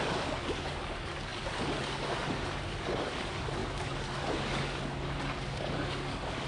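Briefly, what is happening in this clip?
Shallow river riffle rushing and splashing steadily around a kayak, with wind buffeting the microphone.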